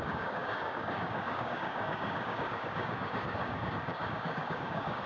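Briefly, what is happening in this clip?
Steady running noise of two passenger trains side by side at speed: wheels rumbling on the rails and air rushing, heard from the open doorway of an ICF coach beside a rake of LHB coaches.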